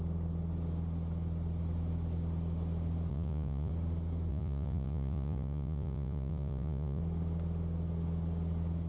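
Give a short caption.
Cessna 150's Continental O-200 four-cylinder engine and propeller droning steadily at a constant pitch, heard inside the small cockpit.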